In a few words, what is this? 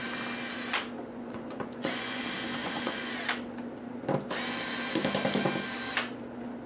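electric screwdriver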